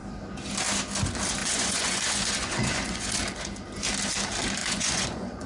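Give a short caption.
Baking paper crinkling and rustling as it is smoothed and pressed flat onto a baking tray, in two spells.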